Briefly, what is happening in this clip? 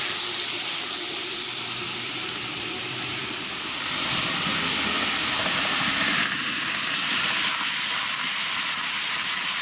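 TOMIX N-gauge model of a JR 185-0 series 15-car train running on TOMIX superelevated track: a steady hissing rumble of wheels on the rails and the running gear.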